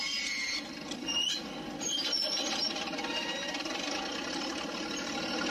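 Heavy machinery running steadily, with a high squeal that stops about a second in and short squealing tones soon after.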